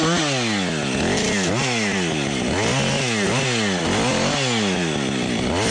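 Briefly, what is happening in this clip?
Husqvarna 555 two-stroke chainsaw limbing a felled red pine, revving up and falling back over and over as it cuts through branch after branch.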